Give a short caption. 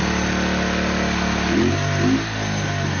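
1991 Suzuki King Quad ATV's single-cylinder four-stroke engine idling steadily on its first run after five years in storage.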